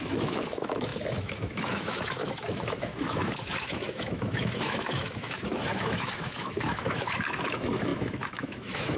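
Hands rummaging through a heaped bin of mixed secondhand goods: hard plastic, glass and metal items clattering and clinking against each other over a steady busy din.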